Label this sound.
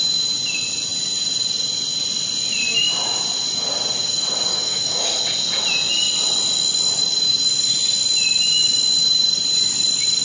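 insects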